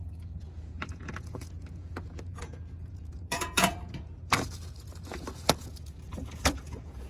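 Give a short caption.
Water poured from a bottle into a gooseneck kettle, with a few clinks of metal.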